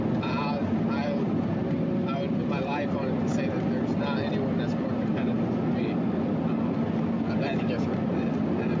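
A man talking over the steady road and engine noise of a moving car, heard inside the cabin.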